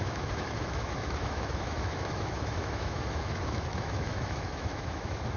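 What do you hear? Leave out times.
Wingbeats of a large flock of racing pigeons taking off together from a transport truck's crates.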